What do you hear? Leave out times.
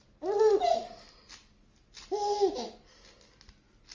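Baby laughing in three short bouts, the last a longer run of several laughs in a row.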